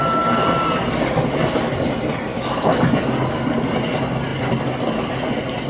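Maple sap pouring steadily from a plastic bucket through a stainless steel funnel into a plastic drum, a continuous splashing pour.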